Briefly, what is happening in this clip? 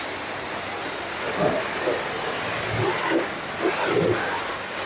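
High-pressure car wash wand spraying water onto a car's body panels: a steady hiss.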